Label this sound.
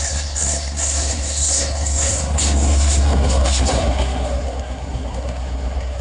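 locomotive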